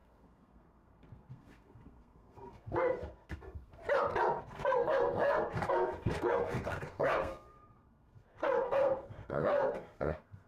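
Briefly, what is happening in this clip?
Black schnauzer barking and growl-barking in play.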